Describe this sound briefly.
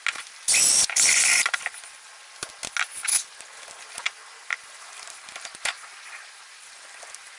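Stanley knife blade shaving and whittling a wooden lure blank: scattered light scrapes and clicks.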